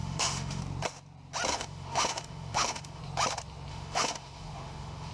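Airsoft pistol firing single shots: seven sharp pops, about one every two-thirds of a second, then it stops.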